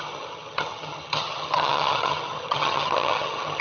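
Badminton rackets striking a shuttlecock in a fast rally: a string of sharp pops, about half a second to a second apart, over low arena background noise.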